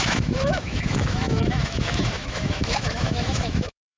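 Indistinct voices with a string of irregular light knocks and taps over a noisy outdoor background; the sound cuts off abruptly just before the end.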